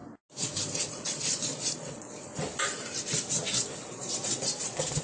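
Kitchen utensils clattering: a quick run of light metallic clicks and clinks, starting after a brief drop-out about half a second in.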